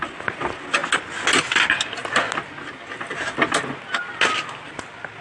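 Screwdriver and wire working a screw terminal on a star-delta starter panel: scattered light metallic clicks and scrapes as the wire is seated and the screw tightened.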